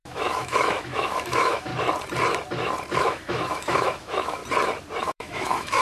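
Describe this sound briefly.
Stone muller rocked back and forth on a wet grinding stone (shil-nora), grinding onion into paste.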